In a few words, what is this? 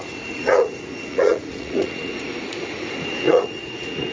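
dog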